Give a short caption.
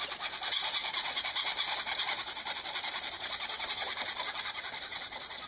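Hacksaw cutting through a plastic vacuum extension wand with quick, steady back-and-forth strokes, to take off a cracked end that leaks.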